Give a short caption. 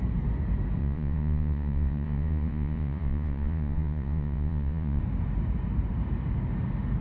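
Interior running noise of an E2 series Shinkansen train in motion: a steady, loud low rumble of wheels, track and air.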